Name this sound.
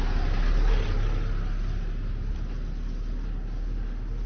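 vehicle engine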